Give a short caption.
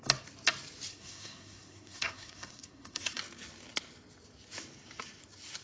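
A sheet of paper being folded by hand on a table: rustling and crinkling as it is handled and creased.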